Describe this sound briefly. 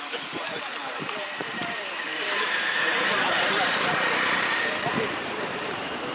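Several men's voices talking in a group, not clearly made out.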